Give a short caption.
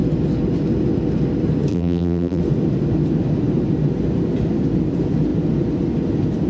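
Airbus A321-200 cabin noise in flight, heard from a window seat: a steady, dense low rush of the engines and airflow.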